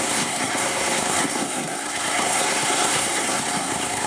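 Caterpillar 303 CR compact excavator's diesel engine running steadily, with its dipstick tube pulled for a blow-by check.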